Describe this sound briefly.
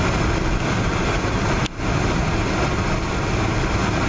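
Boeing 747-400 jet engines running at taxi power, heard inside the cabin over the wing as a steady rumble and hiss.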